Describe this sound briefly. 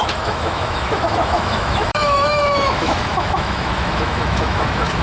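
Hmong black-meat chicken roosters crowing.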